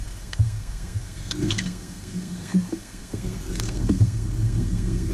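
Low rumbling of wind and water against a plastic kayak hull, with a few light knocks and clicks from rod and reel handling.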